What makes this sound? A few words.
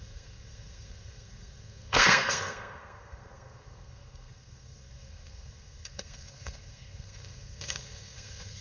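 pistol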